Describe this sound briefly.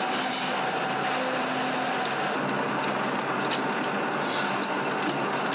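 Metal lathe and workshop machinery running steadily while turning small metal parts, a dense mechanical din with a faint hum.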